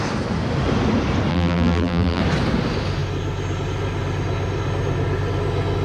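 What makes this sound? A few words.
freight train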